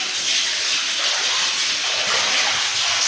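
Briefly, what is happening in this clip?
Steady rush of water in a school room flooded by heavy rain, with no separate drops or splashes standing out.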